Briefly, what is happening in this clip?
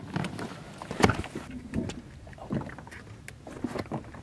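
Irregular knocks and thumps of handling and footsteps aboard a small fishing boat.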